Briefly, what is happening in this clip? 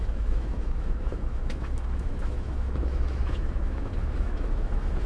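Footsteps on snow-dusted cobblestones, as irregular sharp steps over a steady low rumble.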